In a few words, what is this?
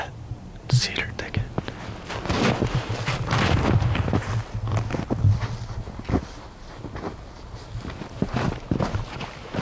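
footsteps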